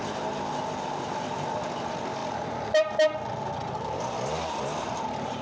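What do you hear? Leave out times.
Moped tricycle's small two-stroke engine running steadily under load as it climbs a steep hill.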